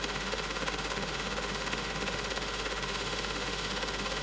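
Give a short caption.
Steady mechanical hum with hiss that never changes, the running noise of a Super 8 film transfer rather than any sound from the scene.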